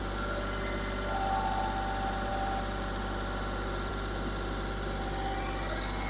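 Kioti CK4020 compact tractor's diesel engine running steadily at low speed as the tractor creeps forward with its pallet forks, with a slight rise and a higher whine for about a second and a half, a little over half a second in.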